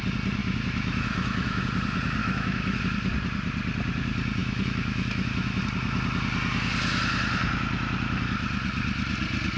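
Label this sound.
motorcycle engine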